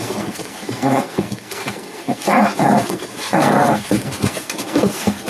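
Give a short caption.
A litter of American Bully puppies play-fighting.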